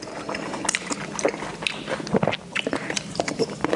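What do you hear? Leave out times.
Mukbang eating sounds: wet slurping and chewing of a soft tofu-and-egg dish with minced meat, with chopsticks clicking and clinking against a stainless-steel bowl.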